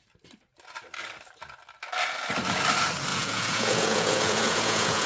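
Pachinko machine: after a near-silent moment and a few faint clicks, a dense, steady clatter of steel balls sets in about two seconds in, over a steady low hum.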